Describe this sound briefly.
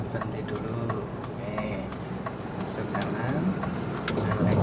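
Steady low hum of a car's engine and tyres heard from inside the cabin while driving, with a few light clicks. Faint voices come and go.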